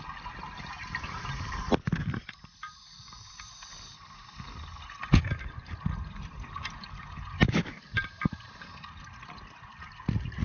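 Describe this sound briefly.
Scuba diver's regulator breathing underwater, heard through the camera housing.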